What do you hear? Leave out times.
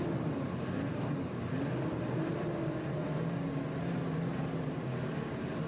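Ford bus engine running, heard from inside the cab, its pitch rising and falling again and again.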